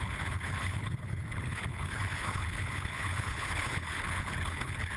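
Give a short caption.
Skydiving aircraft at the open door: engine and propeller drone with a steady tone over rushing wind.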